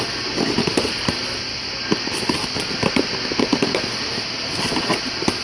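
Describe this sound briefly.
Cardboard box and packaging being handled while it is opened.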